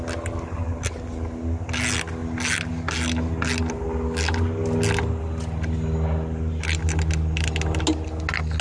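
Metal clicks and scraping of a wrench tightening the 10 mm nut on a car battery's terminal clamp as the battery is reconnected, over a steady low hum.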